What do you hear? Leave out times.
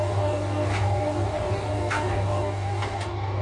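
Hisense front-loading washing machine running with a puffer jacket in the drum: a steady motor hum with a faint whine over it. A few light clicks come through.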